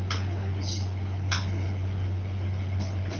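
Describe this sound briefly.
Automatic vacuum wax injection machine running: a steady low hum throughout.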